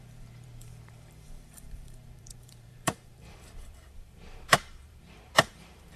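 Three sharp chopping strikes, the second about a second and a half after the first and the third under a second later, over a low steady hum.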